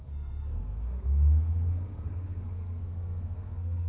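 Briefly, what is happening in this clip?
SDLG wheel loader's diesel engine running with a low rumble, swelling louder several times as it works the pile and drives off.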